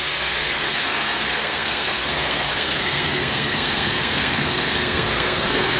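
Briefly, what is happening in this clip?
High-pressure washer jet spraying water onto a car's underbody.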